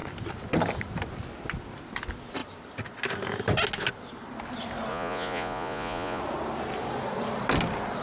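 BMW M6 driver's door being opened and handled: a latch click, a quick cluster of clicks and knocks, then a steady hum and one sharp thunk near the end.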